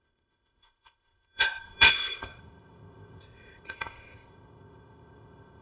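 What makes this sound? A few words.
spoon and bowl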